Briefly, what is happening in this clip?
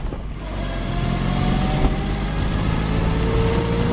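1924 Bullnose Morris Cowley's four-cylinder side-valve engine running on the move, with wind and road noise in the open car.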